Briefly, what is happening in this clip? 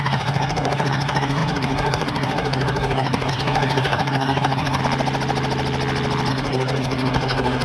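Robinson R44 Clipper II helicopter running on the ground before take-off, its Lycoming IO-540 six-cylinder engine and main rotor making a steady hum with a slow pulsing low end.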